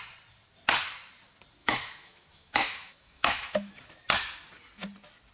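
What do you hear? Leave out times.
Repeated sharp strikes of a blade chopping bamboo stakes.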